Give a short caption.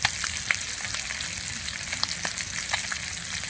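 Whole fish frying in hot oil in a pan: a steady sizzle with frequent small pops and crackles of spitting oil.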